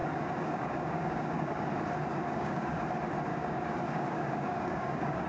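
Steady cruise-flight cabin noise heard from a window seat of a Boeing 737 Next Generation: the constant rush of air and drone of the CFM56 turbofan, with one steady hum held throughout.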